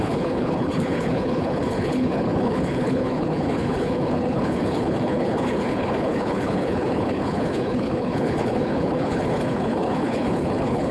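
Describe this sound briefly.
Railroad covered hopper cars rolling past on a freight train, steel wheels on rail making a loud, steady rumble with the clickety-clack of the wheel trucks.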